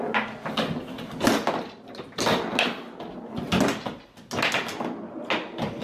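Foosball play: the ball clacks against the plastic players and the table walls while the rods knock, giving a run of irregular sharp clacks. The loudest comes about one and a half seconds in.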